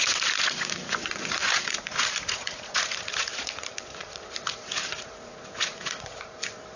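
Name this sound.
paper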